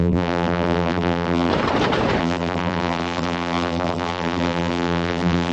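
An SUV driving slowly up a rough dirt and cobblestone mountain track: the tyres are crunching over loose stones and the car is rattling. Under this runs a steady rumble with many small clicks and knocks, and the sound gets louder and brighter less than half a second in.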